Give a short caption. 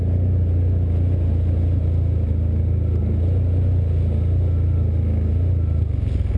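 A 2013 Can-Am Outlander 1000 ATV's V-twin engine runs steadily under way, a loud low rumble.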